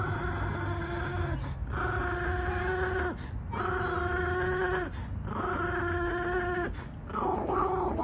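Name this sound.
dog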